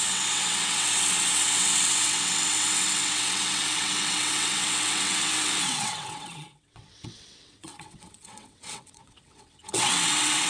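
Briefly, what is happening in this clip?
Work Sharp electric belt knife sharpener running with a high whine and a steady low pulsing, a kitchen knife blade held in its sharpening guide against the abrasive belt.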